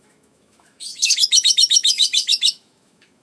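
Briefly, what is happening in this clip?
Young Fischer's lovebird, about two and a half months old, singing.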